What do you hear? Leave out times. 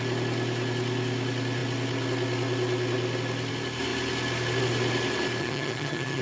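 Bench drill press motor running steadily with an end mill in its chuck, milling a slot in an aluminium bar.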